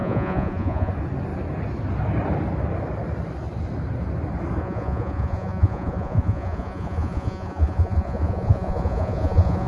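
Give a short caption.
Distant jet noise from a formation of five F-35B fighters climbing away after takeoff.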